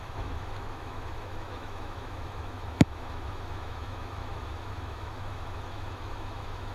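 Cockpit noise of an ATR 72-600 turboprop on approach: a steady low hum from the six-bladed propellers under a constant rushing of air. One sharp click about three seconds in.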